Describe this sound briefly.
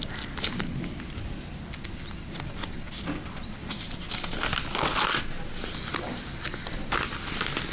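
Sheets of paper rustling as the pages of a handwritten project file are turned and handled, in several separate spells with quieter stretches between.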